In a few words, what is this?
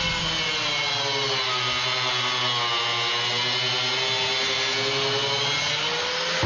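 angle grinder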